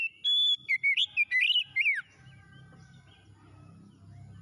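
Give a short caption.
Oriental magpie-robin singing.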